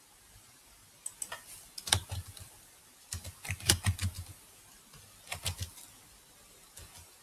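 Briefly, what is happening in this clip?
Typing on a computer keyboard in several short bursts of quick key clicks, with pauses between the bursts.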